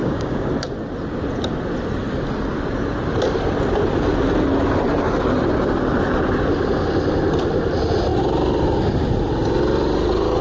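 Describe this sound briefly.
Yamaha Factor motorcycle's single-cylinder engine running with the bike standing still.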